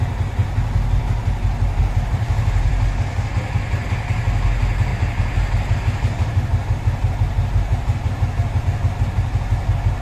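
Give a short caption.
Yamaha R15 V3's single-cylinder engine, fitted with a Noken S2 camshaft and a Juken 5 Plus ECU, idling steadily at about 1,400 rpm with the bike on a dyno and the rear wheel not turning.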